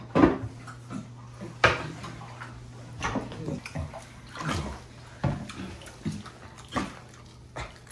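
Bath water splashing and sloshing in a bubble-filled bathtub as a chimpanzee moves in it: a string of short separate splashes a second or so apart, over a steady low hum.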